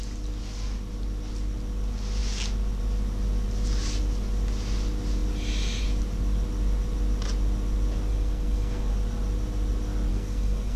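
Steady low rumble with a constant hum tone, and a few faint short soft sounds about every second or two.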